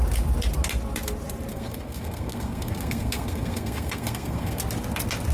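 Burning lump charcoal in a barbecue pit crackling: scattered sharp, irregular crackles over a steady low rumble.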